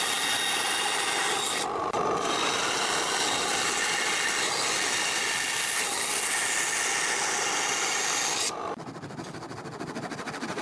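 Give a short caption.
Bandsaw running and cutting through wooden boards: a steady whine with the rasp of the blade in the wood, dropping out briefly a few times.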